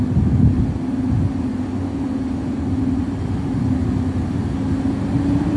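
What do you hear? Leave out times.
EP07 electric locomotive pulling a passenger train past along the platform.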